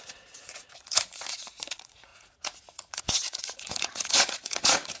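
A trading-card pack's wrapper being torn open and crinkled by hand: a string of sharp rips and crackles, one about a second in and a busy run of them in the second half.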